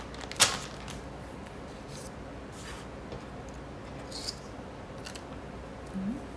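Two sharp clicks near the start, under a second apart, then faint, scattered scratching strokes of colouring on paper.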